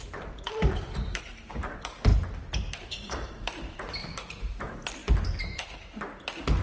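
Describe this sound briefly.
Table tennis ball clicking back and forth off bats and table in a long rally, with the players' feet thudding on the floor.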